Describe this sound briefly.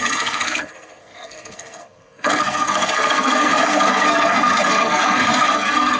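Parting tool cutting into a wooden blank spinning on a wood lathe: a steady scraping hiss of the edge taking shavings, a three-millimetre parting cut.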